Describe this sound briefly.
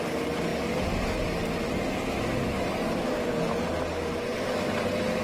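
Forest harvester running steadily, its diesel engine and hydraulics working the crane and harvester head, with a wavering tone riding on the engine noise.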